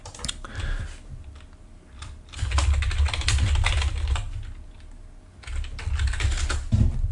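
Typing on a computer keyboard: a run of keystroke clicks as a short name is entered, with dull low thuds under the keystrokes.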